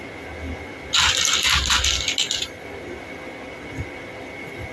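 Tarot cards being shuffled and handled on the table: a burst of quick papery rustling and clicks, about a second and a half long, starting about a second in.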